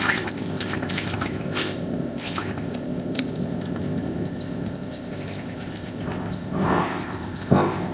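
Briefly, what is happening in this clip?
Shallow river water sloshing and splashing around legs wading through it, with scattered light clicks. A faint low droning hum comes and goes underneath.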